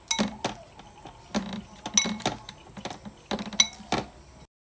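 Green plastic spoon knocking and clinking against a glass bowl of cut tomatoes, about ten irregular knocks over four seconds, the glass ringing briefly after the sharper ones. The sound cuts off suddenly a little before the end.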